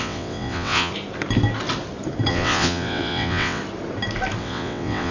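Hands turning raw squid rings and shrimp in lemon juice in a glass bowl: quiet wet handling with scattered light clinks against the glass.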